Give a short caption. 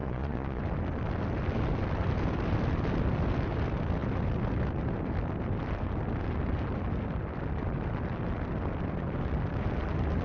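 Kawasaki Zephyr 550 motorcycle's air-cooled inline-four engine running on the move, mixed with steady wind noise on the microphone.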